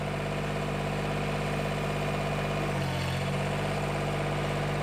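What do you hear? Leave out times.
Gehl 1620 mini skid steer's diesel engine running steadily.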